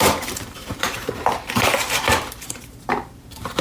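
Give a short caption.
A trading-card hanger box being opened by hand: cardboard and plastic packaging tearing and crinkling in irregular snaps and rustles.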